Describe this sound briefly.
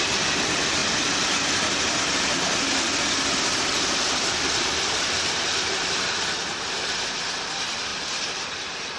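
Passenger train hauled by a ČD class 749 diesel locomotive running past close by.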